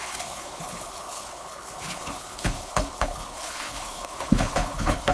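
A 3D-printed plastic port flange being set into the hole in an MDF subwoofer box and pressed down by hand: quiet at first, then a few dull knocks that come thicker and louder over the last second or so.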